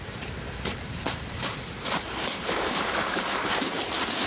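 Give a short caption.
Footsteps crunching on a pebble beach.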